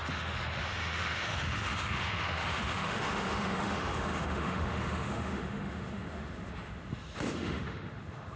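A rushing noise that swells and fades over several seconds, then one sharp bang about seven and a half seconds in.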